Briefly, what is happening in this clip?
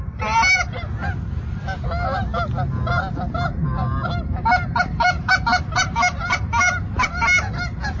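Goose honking and clucking.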